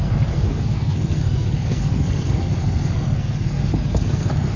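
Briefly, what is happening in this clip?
Small fishing boat's engine running steadily, with water washing along the hull.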